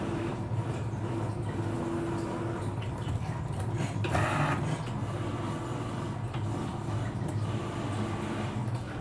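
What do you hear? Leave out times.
Cricut Maker 3 cutting machine running a cut in vinyl: its motors whir as the blade carriage moves back and forth and the rollers feed the mat, over a steady hum with occasional clicks.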